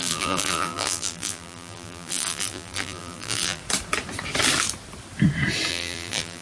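Food packaging being handled: scattered light clicks and crackles of plastic packets, with a short crinkle of a crisp bag about five and a half seconds in.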